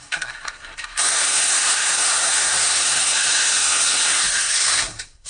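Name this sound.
electric ratchet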